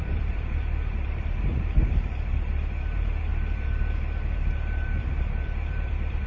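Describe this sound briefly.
A Lockheed U-2's jet engine heard from the ground as the plane comes in low: a steady low rumble.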